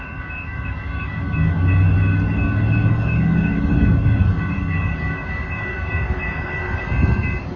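Railroad grade-crossing warning bell ringing as one steady high tone, stopping about seven seconds in as the crossing gates rise. Under it, a low rumble swells and fades in the middle.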